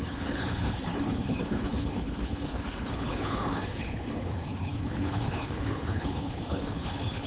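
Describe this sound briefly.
Double-stack intermodal freight train's container cars rolling past: a steady rumble with the clickety-clack of wheels over rail joints, and short high squeals from the wheels now and then.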